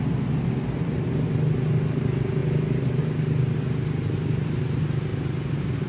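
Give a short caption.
Steady low rumble of an engine running.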